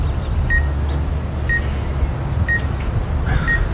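Drone remote controller sounding short, high-pitched warning beeps about once a second, four in all, over a low steady rumble.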